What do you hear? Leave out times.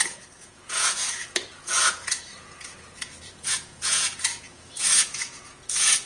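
Stiff slot-insulation paper being pushed into the slots of a stripped electric motor stator: irregular short papery scrapes and rubs as each sheet drags through the steel slot.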